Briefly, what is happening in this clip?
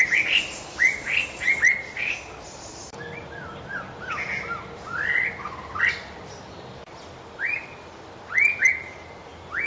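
White-rumped shama (murai batu) singing: quick phrases of clear whistled notes sweeping up and down, in bursts with short pauses between them.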